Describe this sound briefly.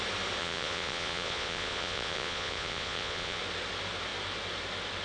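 Alienware m15 R2 gaming laptop's cooling fans blowing a steady rushing hiss under a combined CPU and GPU stress test.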